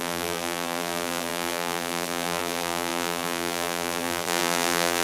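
Waterfall rushing: a steady hiss of falling water that jumps abruptly louder and brighter about four and a half seconds in.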